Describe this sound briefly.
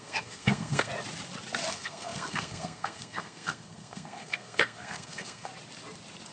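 Dogs play-fighting: a scatter of short, sharp dog yips and whimpers with irregular knocks and rustles.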